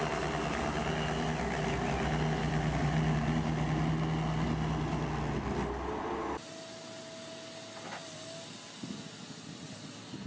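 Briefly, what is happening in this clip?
Engines of heavy construction machines running steadily, a skid-steer loader's among them, with abrupt changes as one machine gives way to the next.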